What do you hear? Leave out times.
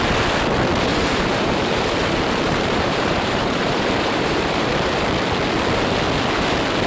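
Steady rush of wind buffeting the microphone while travelling at highway speed, with road and vehicle noise mixed in and no distinct engine note standing out.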